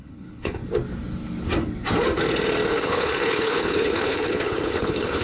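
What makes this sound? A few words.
impact wrench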